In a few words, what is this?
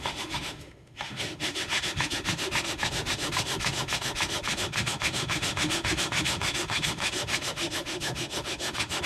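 sandpaper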